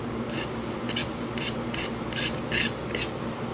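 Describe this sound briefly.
Metal utensil scraping and scooping fried rice in a bowl.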